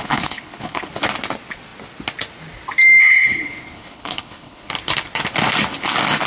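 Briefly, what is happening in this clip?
Plastic snack bag crinkling and crackling in irregular bursts as a small dog rummages in it with its nose and paws.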